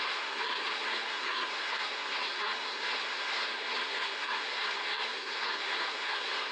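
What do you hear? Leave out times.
Countertop blender running steadily, blending a liquid papaya and milk shake.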